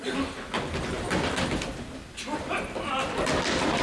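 A run of sharp knocks and thumps, several close together near the end, over a murmur of voices that grows louder in the last second.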